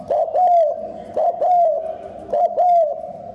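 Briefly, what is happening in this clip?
Spotted dove cooing close up.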